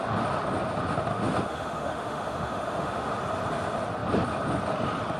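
Steady rush of wind over a bicycle-mounted camera's microphone and road-bike tyres rolling on asphalt, with a couple of brief knocks.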